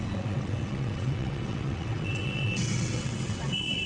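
Steady engine and road hum heard from inside a CNG-fuelled car driving in city traffic. A short high-pitched beep sounds about two and a half seconds in, and a longer, louder one near the end.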